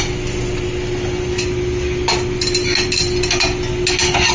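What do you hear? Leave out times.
Irregular light metallic clicks and taps as the tail clamp of a drum-type CTP platesetter is handled and fitted onto the drum.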